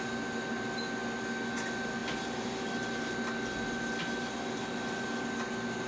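Okuma CNC lathe running: a steady machine hum and whine on several fixed pitches as the sub spindle slides back along its ways, drawing the bar out of the main spindle. A few faint ticks sound in between.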